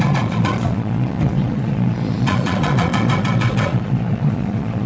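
Two runs of rapid, even clicking, about ten clicks a second and each about a second long, the second starting about two seconds in, over a steady low hum.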